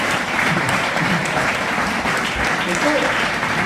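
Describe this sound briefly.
Audience applauding steadily.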